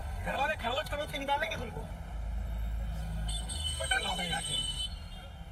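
A car engine and street traffic make a steady low rumble, with voices rising over it twice.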